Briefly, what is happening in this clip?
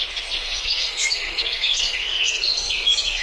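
Many small birds chirping and twittering at once, a dense, continuous chorus of high calls.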